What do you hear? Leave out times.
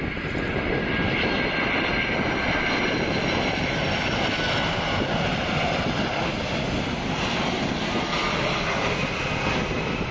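Boeing 747-400 landing: the loud jet noise of its four Pratt & Whitney PW4056 turbofans as it passes low overhead on final approach and descends over the runway.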